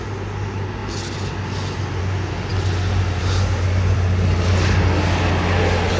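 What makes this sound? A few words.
vehicle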